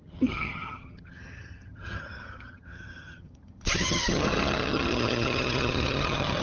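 Power drill with a long bit boring through a lumber beam and post. A short run stops right at the start. About three and a half seconds in, the drill runs again for some three seconds, its motor pitch slowly dropping under load, then stops abruptly.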